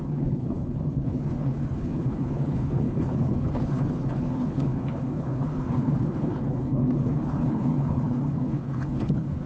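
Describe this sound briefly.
Car driving along a paved street: a steady low hum of engine and road noise. A few light clicks or rattles cut through it.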